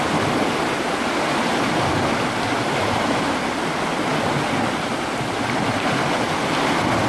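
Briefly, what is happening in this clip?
Running water, a stream or waterfall, rushing steadily.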